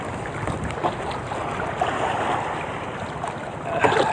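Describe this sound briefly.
Wind and choppy water lapping against a small wooden outrigger canoe, with wind buffeting the microphone. Scattered light knocks and rustles of handling come through.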